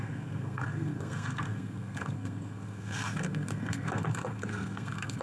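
Chicken legs being pressed and turned by hand in flour in a metal plate: soft rubbing with scattered sharp metallic clicks and taps against the plate, a cluster of them about three and a half to four and a half seconds in, over a steady low hum.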